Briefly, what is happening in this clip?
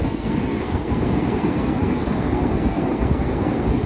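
Wind buffeting the microphone outdoors.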